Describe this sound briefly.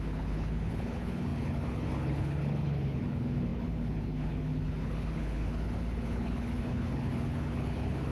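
City bus engine running while the bus drives, heard from inside the bus, with a steady low rumble and an engine note that rises and falls several times as the bus speeds up and eases off.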